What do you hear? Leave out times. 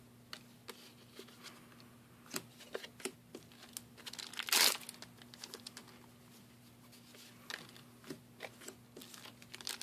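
Foil trading-card booster-pack wrappers crinkling and cards being handled, as scattered short rustles and clicks.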